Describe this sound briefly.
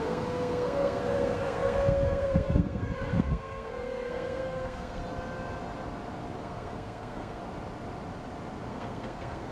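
Shizuoka Railway electric commuter train running past close by over the pointwork, its wheels clacking over rail joints and points. A held whine sounds as it goes by.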